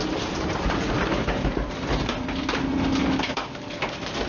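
Rear-loader garbage truck's hydraulic packer blade compacting a bulky upholstered item in the hopper: dense cracking and crunching as it is crushed, over a steady hum that swells about two and a half seconds in.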